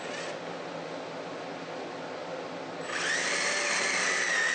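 Cordless drill driving a screw through a pocket hole into a plywood-and-pine nesting box: a brief spin at the start, then a longer whine of the motor that starts about three seconds in, rising slightly as it gets up to speed and running to the end.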